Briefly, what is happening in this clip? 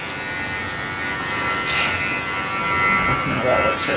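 Electric dog grooming clippers running with a steady buzz while trimming the hair at the corner of a dog's eye.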